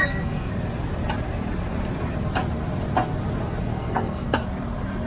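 About six sharp knocks or taps at uneven intervals, the loudest near the start, just past three seconds and about four and a half seconds in, over a steady low background hum.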